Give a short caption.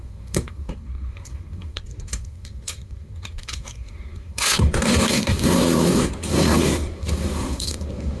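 Small plastic clicks as the Beyblade tops are handled.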